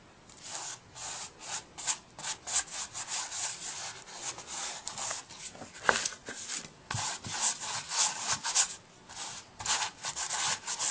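Paintbrush bristles scrubbing and dabbing on a stretched canvas: quick scratchy strokes, a few a second, with a couple of sharper taps.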